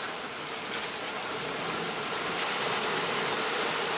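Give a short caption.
Small waves breaking and washing up on a sandy beach and around rocks.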